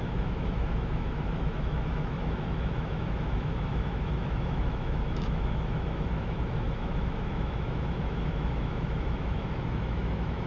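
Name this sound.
rumble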